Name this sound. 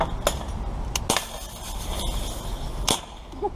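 BB gun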